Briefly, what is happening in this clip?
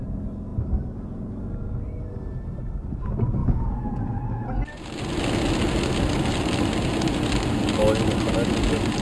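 Dashcam recording of a car being driven.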